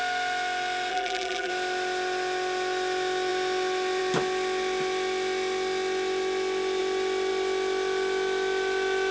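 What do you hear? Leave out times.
Muller motor replication, a magnet rotor driven by coils switched through a Hall-effect sensor and power transistor, spinning at about 2600 rpm with a steady whine. The whine climbs slowly in pitch as the motor accelerates.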